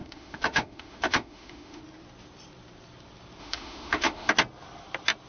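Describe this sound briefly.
Hammer tapping at a nail in wooden window trim, working it out so the trim can be pried off. Sharp metallic taps, often doubled.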